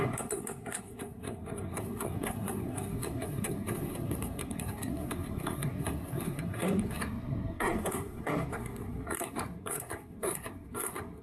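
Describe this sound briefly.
Cordless drill with a screwdriver bit running to back screws out of a printer's plastic cover panel.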